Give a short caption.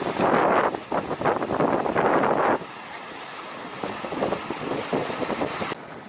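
Strong wind buffeting the microphone, over waves breaking on a rocky shore. The noise swells and drops in gusts, and changes abruptly a few times.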